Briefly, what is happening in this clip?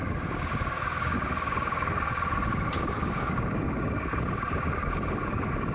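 A boat's engine running steadily: a constant drone with a steady whine over it.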